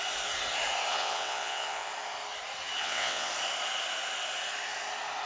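A cheap one-step hair dryer brush (a knock-off of the Revlon volumizer) blowing steadily: a rush of air with a thin high motor whine over it. Its loudness dips and swells slightly as the brush is drawn through the hair.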